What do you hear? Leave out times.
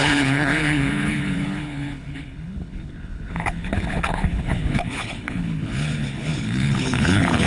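KTM 250 two-stroke motocross bike passing on the track.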